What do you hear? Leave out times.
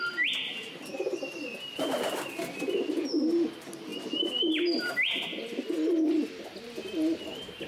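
Common wood pigeon cooing in repeated low phrases.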